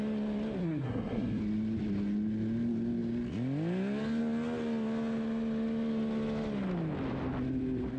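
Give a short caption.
Turbocharged Yamaha Sidewinder snowmobile engine revving hard and backing off over and over as the sled accelerates.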